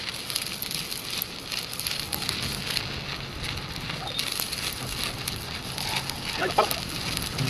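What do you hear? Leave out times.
Electric welding arc crackling steadily.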